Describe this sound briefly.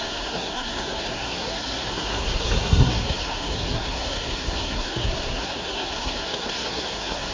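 Water pouring through leaking canal lock gates into the lock chamber, a steady rush. Wind buffets the microphone in low gusts.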